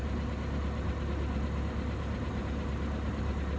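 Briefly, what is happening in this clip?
Diamond DA40's piston engine and propeller running steadily at low power, a constant deep drone heard from inside the cockpit.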